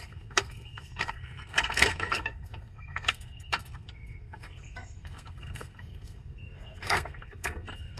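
Scattered metal clicks and clanks, the loudest cluster about two seconds in, from a floor jack with a rag-padded saddle being set under the brake rotor to push up on the spindle.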